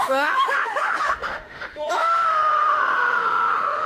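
Several people laughing and shouting at once, then a long, high-pitched scream held at one steady pitch for about two seconds from halfway through.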